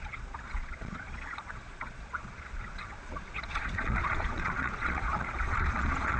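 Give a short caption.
River water rushing and splashing against a kayak's bow as it moves downstream.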